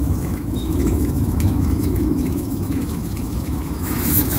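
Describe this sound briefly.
Mute swans pecking sweetcorn off bare earth: faint, scattered taps and clicks of their bills over a steady low rumble.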